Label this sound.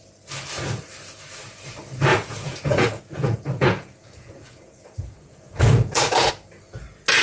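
spoon and pan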